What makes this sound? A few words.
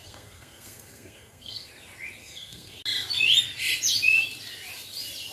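birds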